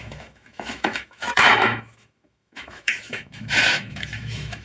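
Butter paper (baking parchment) peeled off the bottom of a baked sponge cake, crackling and rustling in several bursts. The loudest burst is about one and a half seconds in and starts with a sharp tap; another comes near the end.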